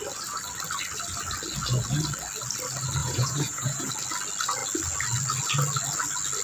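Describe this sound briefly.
Water running steadily, a trickling, splashing flow, with small scattered ticks.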